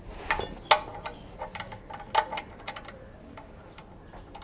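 Uneven metallic clicks and light clinks as the engine oil-pan drain plug is threaded back in and tightened by hand.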